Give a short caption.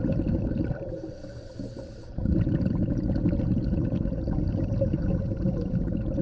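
A scuba diver breathing underwater through a regulator.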